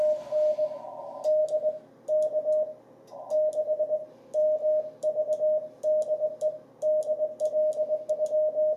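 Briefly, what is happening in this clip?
Morse code (CW) on a ham radio transceiver during a 40-metre contact: a single mid-pitched tone keyed on and off in dots and dashes, with faint sharp clicks above it.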